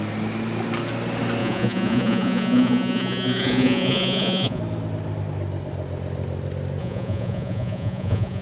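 Car engine accelerating, its pitch rising steadily for about five seconds, then cutting off abruptly. A lower, steady engine note of a car rolling in slowly follows.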